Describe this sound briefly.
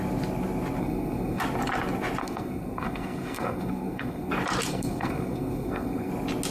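Irregular light clicks and knocks as parts of a Stihl MS271 chainsaw's fuel tank and handle assembly are handled and worked loose by hand.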